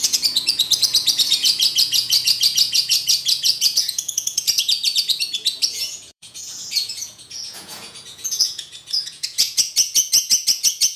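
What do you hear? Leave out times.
Male Fischer's lovebird in breeding condition singing: long runs of fast, high, rapid-fire chattering chirps.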